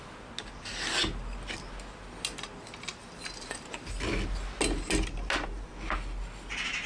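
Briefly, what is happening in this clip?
Pencil scratching lines across plywood along a metal combination square, with scattered light clicks and knocks as the square is set down and shifted on the board.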